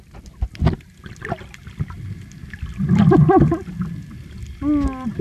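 Underwater sound as a phone camera picks it up while snorkelling: muffled knocks, thuds and water movement. About three seconds in comes a cluster of muffled voice-like sounds, and near the end one that falls in pitch.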